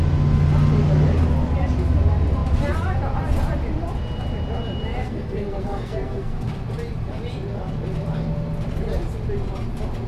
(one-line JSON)
{"title": "neoscenes: 433 bus from Millers Point", "date": "2010-09-12 08:22:00", "latitude": "-33.86", "longitude": "151.21", "altitude": "65", "timezone": "Australia/Sydney"}